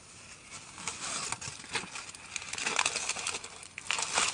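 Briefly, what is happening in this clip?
Aluminium foil being crumpled and crinkled by hand, an irregular crackling that comes and goes in flurries, with brief quieter stretches.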